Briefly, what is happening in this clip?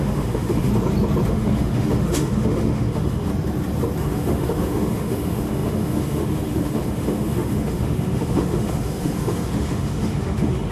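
Passenger train hauled by an SBB Re 420 electric locomotive running steadily along the track, heard from the leading cab.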